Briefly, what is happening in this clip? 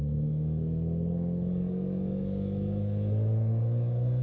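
Nissan Juke Nismo RS's turbocharged 1.6-litre four-cylinder breathing through an Injen 3-inch aftermarket exhaust, accelerating on the road. The note rises steadily in pitch.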